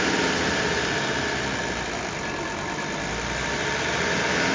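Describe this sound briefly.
Mercedes W123 300TD's five-cylinder turbo diesel running at a raised idle, its throttle held open by a zip tie while it runs on diesel purge cleaner.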